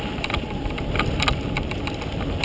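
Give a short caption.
Wind buffeting a GoPro's microphone and mountain bike tyres running over a dirt trail at downhill speed, a steady rumble with frequent small clicks and rattles from the bike.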